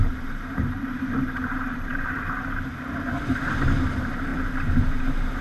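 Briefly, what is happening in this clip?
Pogo 30 sailing yacht under way at sea: water rushing along and slapping against the hull under a steady low hum, with a few dull thumps.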